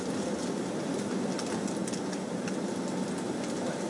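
Cabin noise inside a Boeing 767-300ER taxiing: the engines at taxi power and the cabin air make a steady low drone, with a few faint ticks.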